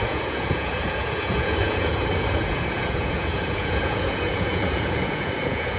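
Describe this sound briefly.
Container freight wagons rolling past at speed, their wheels rumbling on the rails, with steady high ringing tones running through the noise.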